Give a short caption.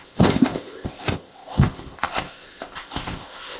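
Used sneakers being handled on a carpet: hands lifting, turning and setting down the shoes, with bursts of fabric and lace rustling and a few soft thumps, separated by short pauses.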